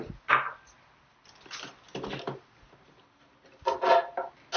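Handling noises from plastic blender pitchers and a bowl: a knock about half a second in, scraping and rustling around two seconds, then a cluster of plastic clunks about four seconds in and a last sharp knock near the end as a pitcher lid is pulled off and the pitcher is lifted.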